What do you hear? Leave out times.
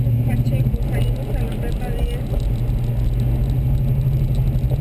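Car driving on town streets, heard from inside the cabin: a steady low engine and road hum, with a few short spells of higher-pitched hiss or rattle.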